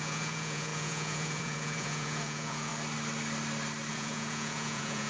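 Concrete mixer truck's diesel engine running steadily, turning the drum as it discharges concrete down the chute.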